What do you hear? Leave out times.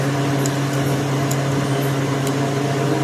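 Steady low electric hum, as of a fan or small motor.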